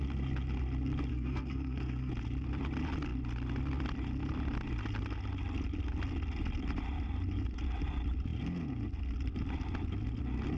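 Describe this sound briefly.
ATV engine running as the quad is ridden along a grassy dirt trail, its note rising and falling with the throttle.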